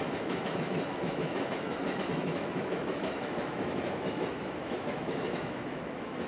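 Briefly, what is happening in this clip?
Shinkansen trains running through the station.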